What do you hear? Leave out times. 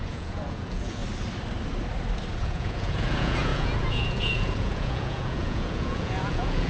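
Busy city-street ambience: motor vehicle engines running and passing.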